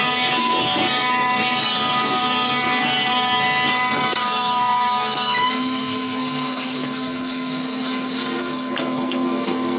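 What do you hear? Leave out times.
Electric motor of a benchtop mortising machine running with a steady whine while its chisel bit cuts a slot into a red hardwood beam.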